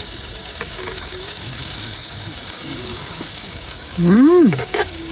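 Pieces of jokbal (pig's trotters) sizzling in a pan over a portable gas stove, a steady hiss. About three and a half seconds in, a person hums a short 'mmm' that rises and then falls in pitch.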